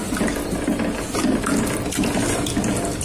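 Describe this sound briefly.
Wooden spatula stirring thin, watery tomato gravy in an aluminium pressure cooker: faint sloshing with a few light knocks of the spatula against the pot.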